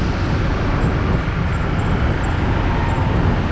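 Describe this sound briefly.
City road traffic heard from a moving bike: a steady low rumble of engines and road noise, with other vehicles swelling past now and then.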